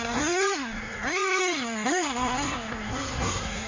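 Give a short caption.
Two-stroke glow engine of a HoBao Hyper VS2 nitro RC buggy, revving up and down rapidly as it is driven.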